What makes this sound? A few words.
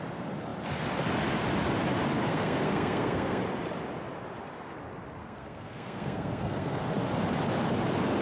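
sea waves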